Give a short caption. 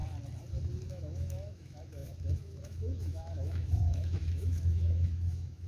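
A hand scraping and raking through dry leaf litter and loose soil at the base of a tree, over a steady low rumble.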